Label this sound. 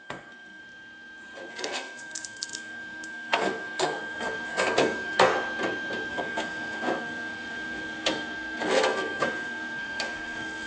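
hand tools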